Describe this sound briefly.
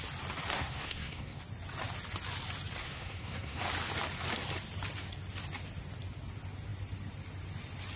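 Insects buzzing in one steady high-pitched drone.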